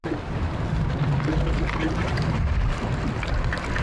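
Steady wind buffeting the microphone over the wash of the sea, with a few faint clicks.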